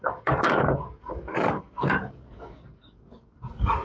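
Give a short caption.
American Pit Bull Terrier barking several times in sharp, loud bursts.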